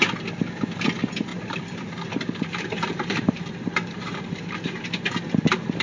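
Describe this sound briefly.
Narrow vineyard mulch spreader at work: a steady engine hum with frequent irregular clicks and rattles.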